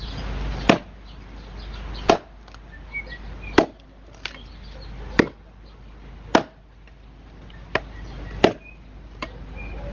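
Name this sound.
cleaver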